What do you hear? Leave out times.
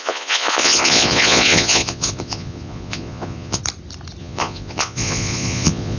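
Plastic packaging handled up close: scissors cut through a bubble mailer, and a clear plastic bag crinkles and tears, with many sharp clicks and crackles.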